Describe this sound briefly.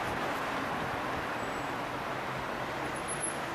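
Steady urban road traffic: a continuous wash of cars moving through a street intersection.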